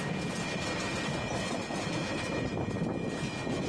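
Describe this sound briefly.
Empty container flat wagons of a freight train rolling over a level crossing, their wheels clattering and rumbling over the rails.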